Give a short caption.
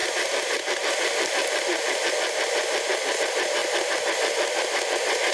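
P-SB11 dual-sweep FM spirit box scanning through radio frequencies, giving a steady, rapidly chopping radio static.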